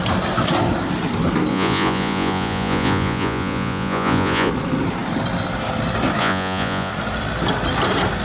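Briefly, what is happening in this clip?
Caterpillar tracked excavator's diesel engine running steadily under load while it digs and loads soil.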